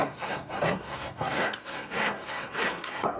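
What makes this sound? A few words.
handsaw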